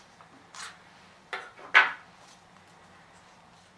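Cut cardstock card being handled and lifted off a plastic Cricut card mat: a few short rustles and scrapes, the loudest about two seconds in.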